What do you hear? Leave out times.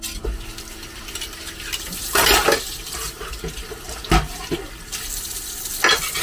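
Dishwashing at a stainless steel kitchen sink: tap water running into the basin, with dishes and utensils clinking and knocking as they are scrubbed and set down.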